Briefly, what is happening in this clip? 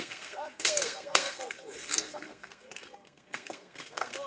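Steel swords striking each other and plate armour in a full-armour duel: sharp metallic clangs in several rapid flurries with short pauses between.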